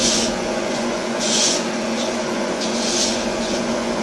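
Hands tossing fish fillets in dry breading in a plastic bowl make a soft gritty rustle about every second and a half. Under it runs the steady hum of a stove vent fan.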